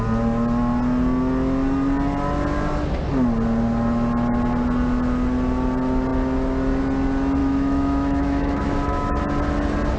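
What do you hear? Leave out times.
BMW race car engine running hard at racing speed, holding steady revs.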